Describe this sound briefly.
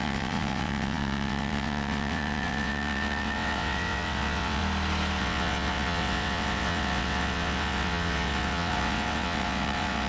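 2010 Arctic Cat Prowler 550 UTV's single-cylinder engine running steadily under load while it pushes a lowered snow plow, heard from inside its canvas cab.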